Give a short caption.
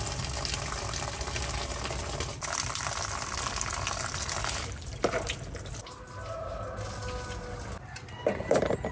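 Hand swishing and rubbing rice in water in an aluminium pot, the water sloshing in repeated pulses: rinsing rice before cooking.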